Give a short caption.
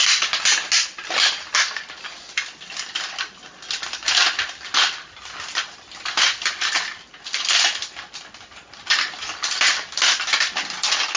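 Plastic joints of a 1990s Playmates Veritech Hovertank action figure clicking as its limbs and parts are moved.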